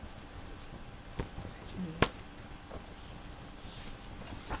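Sheets of paper and brochures being handled and gathered into a packet: a few sharp taps and knocks, the loudest about two seconds in, and a short paper rustle near the end.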